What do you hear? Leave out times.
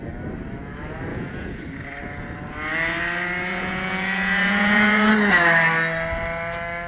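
Aprilia RS two-stroke motorcycle with a Gilardoni exhaust running at full throttle.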